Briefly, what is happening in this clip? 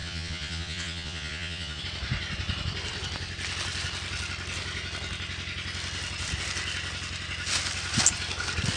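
Steady low hum of an engine running at idle.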